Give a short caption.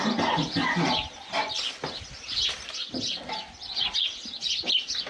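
Birds chirping over and over in short, high calls, with some clucking.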